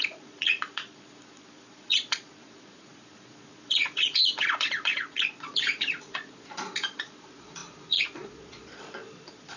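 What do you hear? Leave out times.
Budgerigars chattering in quick, irregular chirps and clicks with short pauses between runs.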